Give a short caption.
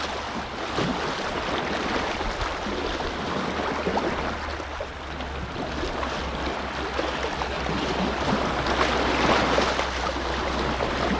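Gentle sea waves lapping and washing on the shore, faint and continuous.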